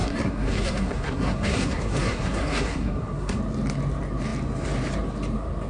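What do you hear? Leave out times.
Paper towel rustling and crinkling in the hands as fingers rub pomegranate seeds in it to wipe off the pulp.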